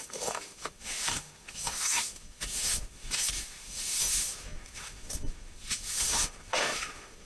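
A metal ash scraper dragging hot coals and embers across the clay floor of a cob oven and raking them out, with irregular scrapes, crunches and clinks. Two sharper knocks come about five and six seconds in. The oven is being cleared so the bread can bake on the heat left in the clay.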